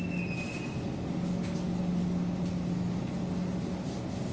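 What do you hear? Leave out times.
Singapore MRT train heard from inside the carriage: a steady low hum and rumble.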